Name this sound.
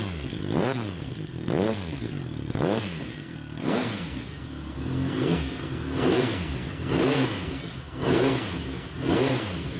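motorcycle engine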